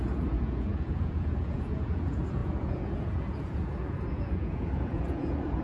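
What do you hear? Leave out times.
Steady low rumble of wind buffeting the microphone over a constant outdoor wash of noise.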